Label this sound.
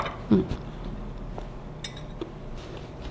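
plate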